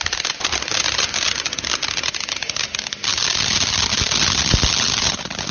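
Ground firework fountains spraying sparks, with dense crackling and sharp pops throughout. A louder steady hissing rush comes in about three seconds in and stops about two seconds later, with a low thump in the middle of it.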